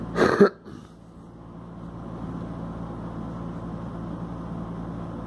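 A woman coughs once, a short loud cough less than half a second in, just after drawing on a cigarette. A steady low hum runs underneath.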